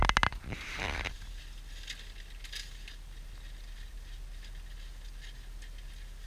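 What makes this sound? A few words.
car interior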